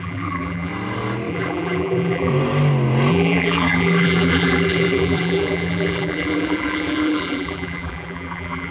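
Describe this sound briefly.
A dirt-track race car's engine running laps, swelling and fading as it circles.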